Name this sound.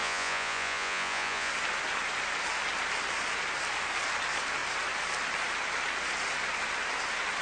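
audience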